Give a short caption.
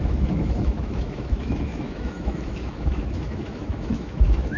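Rain falling steadily during a thunderstorm.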